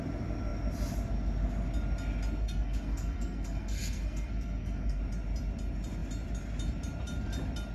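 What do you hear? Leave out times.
Freight train moving slowly through a yard, with its EMD SD70M-2 diesel locomotives giving a steady low rumble and hum.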